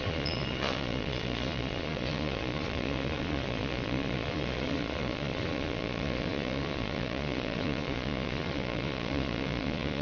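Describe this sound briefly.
Inside a New York City Transit R160A subway car with Alstom propulsion, running at a steady speed: a continuous rumble of wheels on the track and a steady, unchanging hum.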